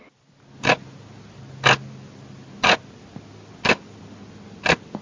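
Countdown-timer clock ticks, five sharp ticks about one a second, marking the seconds left to answer a quiz question.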